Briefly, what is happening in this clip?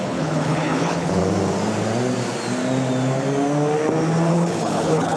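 Several pre-1965 GT and sports racing cars running hard, their engine notes overlapping and rising and falling as they accelerate, lift off and change gear.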